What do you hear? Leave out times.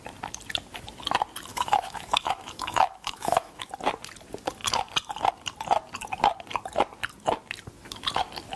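Close-miked chewing of raw sliced spoon worm (gaebul).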